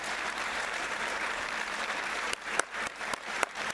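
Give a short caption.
Audience applauding steadily.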